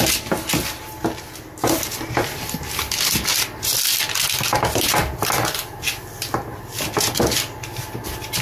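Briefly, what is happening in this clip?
Hands pressing and spreading soft shortcrust dough across a parchment-lined metal baking tray: irregular pats, rustling of the baking paper and occasional knocks on the tray.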